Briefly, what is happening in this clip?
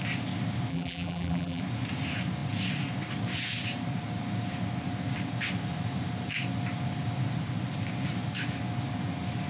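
A man's short, sharp breaths at irregular intervals, exertion breathing during a light-weight Turkish get-up, over a steady low hum.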